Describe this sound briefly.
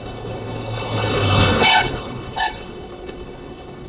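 A passing vehicle's engine grows louder, and the vehicle gives two short horn toots.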